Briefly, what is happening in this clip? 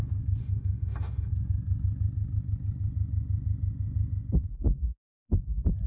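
A vehicle engine idling with a steady, evenly pulsing low throb, with metal chain links clinking a few times.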